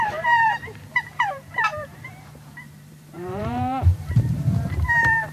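Nene (Hawaiian geese) calling back and forth in a run of short honking calls, some rising and some falling in pitch, with a brief pause about halfway through before a longer falling call. The geese are calling in answer to a person's imitation of their call.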